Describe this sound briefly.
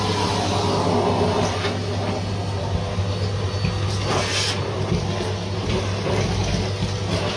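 Numatic Hetty tub vacuum cleaner running steadily with a low motor hum and rushing air, its crevice tool sucking along the carpeted stair treads.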